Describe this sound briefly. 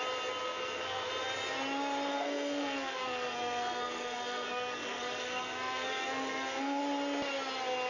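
Chef'sChoice 615 electric food slicer running as raw pork belly is pushed through its spinning blade. A steady motor whine that shifts slightly in pitch several times.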